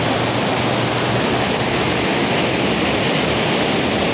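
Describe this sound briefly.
A creek swollen after heavy rain, rushing steadily: an even wash of fast water over rocks.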